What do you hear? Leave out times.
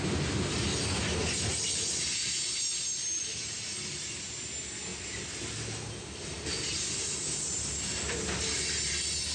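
Loaded covered hopper cars of a freight train rolling past, with wheel squeal and clickety-clack over the rail joints.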